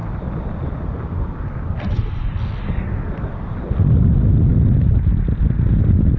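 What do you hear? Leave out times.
Wind rushing over the action camera's microphone in paraglider flight.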